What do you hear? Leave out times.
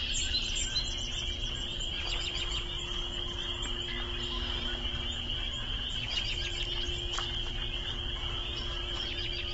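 Chorus of spring peepers, a steady shrill trilling, with occasional songbird calls over it and the low rush of a river.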